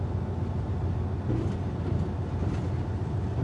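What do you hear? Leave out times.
Diesel engine of a 401Da shunting locomotive running steadily under load, heard from inside its cab as it pulls the train along, with a faint steady whine over the low drone.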